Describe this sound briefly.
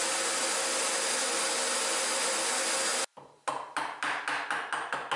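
A drill press and its dust-extraction vacuum run steadily while the bit bores into a wooden block.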